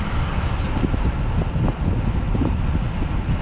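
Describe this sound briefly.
Wind buffeting the microphone of a camera riding along on a moving road bicycle: a steady low rumble with rushing noise over it.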